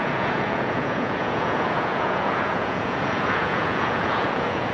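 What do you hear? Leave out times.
Airliner's engines running at the airport, a steady dense roar.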